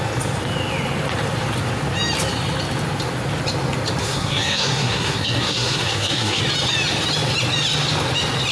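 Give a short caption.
Birds chirping.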